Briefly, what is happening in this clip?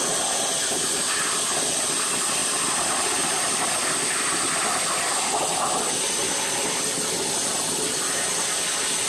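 Langmuir Crossfire CNC plasma torch cutting 18-gauge sheet steel, a loud steady hiss of the arc and air jet.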